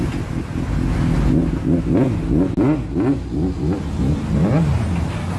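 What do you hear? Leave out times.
Car engine and road noise.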